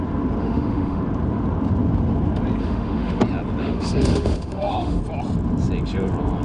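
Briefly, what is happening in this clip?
Steady engine and tyre noise heard from inside a moving car on a wet road.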